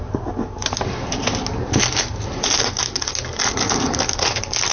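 Small plastic bag of diamond-painting drills crinkling in short irregular bursts as fingers turn it over.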